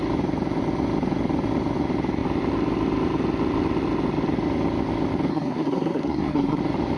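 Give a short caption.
Mercury outboard engine running steadily. Its stator output is being measured under way, and the owner takes it to be too weak to fire the ignition coils: a failing stator.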